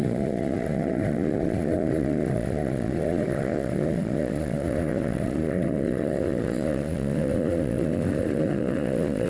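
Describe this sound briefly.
A motor's steady drone, one tone that sinks slowly in pitch throughout, over a low rumble.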